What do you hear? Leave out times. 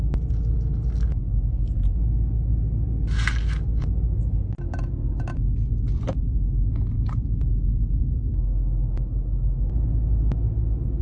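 Steady low rumble of a car interior, under scattered clicks, taps and scrapes of cups, a spoon and food containers being handled.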